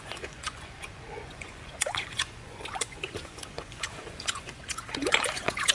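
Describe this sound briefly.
Close-up sounds of a person eating cooked snails: many short clicks and wet smacks from the shells.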